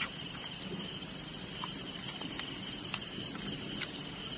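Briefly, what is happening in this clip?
Night-time chorus of crickets chirping continuously: a steady, high, finely pulsing trill with a fainter, lower band beneath it. A few faint clicks are heard now and then.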